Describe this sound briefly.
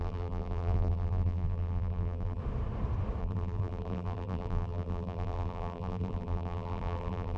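Wind buffeting the microphone and a steady rumble from a moving bicycle with a knobby tyre rolling on asphalt.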